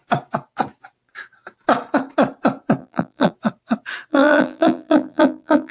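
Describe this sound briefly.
A man laughing hard.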